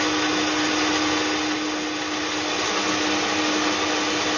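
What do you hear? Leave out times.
Benchtop pillar drill starting up and running with a steady motor hum, its bit boring dowel holes through wood.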